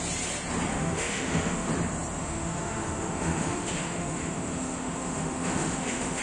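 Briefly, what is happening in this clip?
Richpeace single-head computerized quilting machine running steadily, its sewing head stitching through a padded comforter as the gantry moves.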